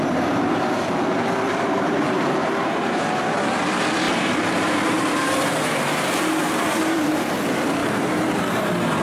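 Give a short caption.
A pack of late model stock car V8 engines running together at caution pace, several engines overlapping in a steady drone.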